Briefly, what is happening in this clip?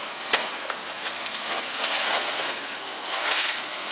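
Dry leaves and dead plant stalks rustling and crackling as someone pulls and tears at dense foliage.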